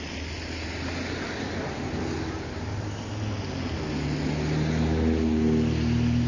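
A motor vehicle's engine running with a steady low hum, growing louder and more tonal from about three and a half seconds in.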